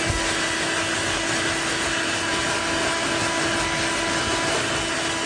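Bullsone Extreme Power car vacuum cleaner running at full suction as its nozzle pulls dust from the gap beside the seat. It gives a steady whine over a rushing hiss and cuts off just before the end.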